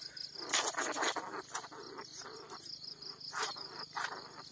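Insects chirping steadily in the field, with several short bursts of rustling as the wire-mesh cage trap holding a caught rat is moved through the grass.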